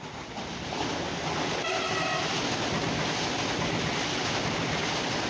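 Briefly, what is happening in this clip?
CPTM Series 9500 electric multiple unit approaching and passing at speed.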